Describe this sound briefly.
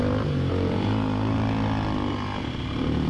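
Motorcycle engine running while riding, its pitch rising and falling with the throttle.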